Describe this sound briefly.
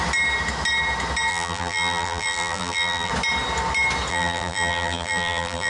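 Two CSX GE AC4400CW diesel-electric locomotives running past at low speed, a steady loud engine rumble.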